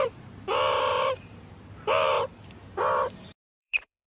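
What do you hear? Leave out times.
Meerkats calling.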